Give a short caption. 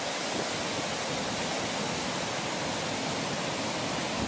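Uchan-Su mountain waterfall in full spring flow, water falling and cascading over rocks: a steady, even rush.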